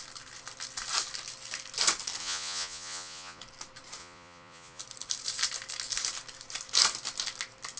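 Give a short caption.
Foil trading-card pack wrappers crinkling and tearing as packs of 2018 Topps Chrome Baseball are opened by hand, with cards being handled. The rustles and sharp crackles come irregularly.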